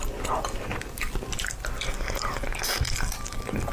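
Close-miked mouth sounds of eating spicy braised rabbit head: biting, chewing and crunching small pieces of meat and cartilage, heard as an irregular run of wet clicks and smacks.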